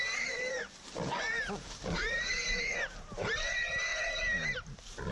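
Young boar hog squealing repeatedly while held by a catch dog biting its ear: about five loud, high squeals, three of them long, about a second each.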